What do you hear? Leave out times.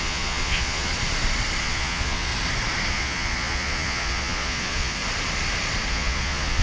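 Whitewater river rapids pouring over and around boulders: a steady, full rushing of water. A few low bumps break through here and there.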